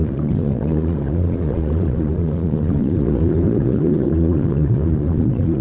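Steady, low rushing wash of underwater ambience: even water noise with no distinct events.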